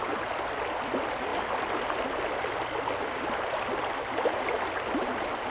Keifer Creek, Ballwin, Missouri, USA - Keifer Creek Riffle
Recording of a series of riffles in Keifer Creek. Also spelled Kiefer. Named for the Keefer family. It all sounds the same to us down in these hollers.